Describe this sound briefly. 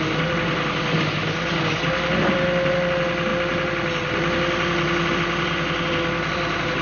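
Volvo EW130 wheeled excavator's diesel engine running steadily while the machine digs and dumps soil. A steady whine sits over the engine sound and dips slightly in pitch now and then.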